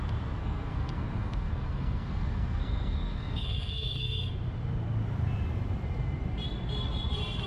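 Busy road traffic: a steady low rumble of engines and tyres, with vehicle horns sounding for about a second just before halfway and again near the end.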